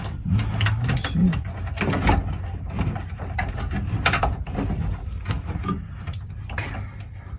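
Irregular light clicks and rattles of wires and plastic connectors being pulled and handled inside an RV power converter panel's metal housing.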